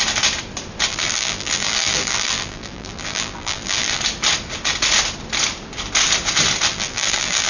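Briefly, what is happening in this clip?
Rapid clicking and clacking of a Cubicle Wuque M 4x4 speedcube being turned fast, in dense bursts.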